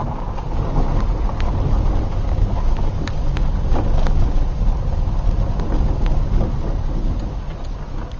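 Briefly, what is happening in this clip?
Dacia Logan car driving down a rough unpaved mountain road.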